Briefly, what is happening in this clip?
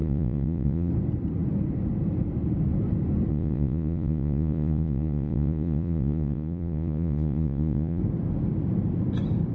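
Steady cabin noise of a Boeing 737-800 in flight: an even, low drone of airflow and engines.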